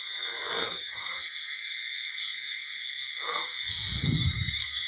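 Low rumble of handling noise on the phone's microphone as the camera is moved about, loudest about four seconds in, over a steady high-pitched hiss.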